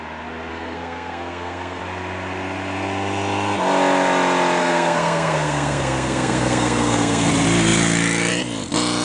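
Yamaha XS650 parallel-twin motorcycle riding up the road, its engine growing steadily louder as it approaches and its note shifting with the throttle. Near the end the note drops sharply in pitch as it goes by.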